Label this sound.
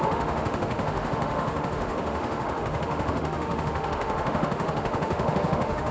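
helicopter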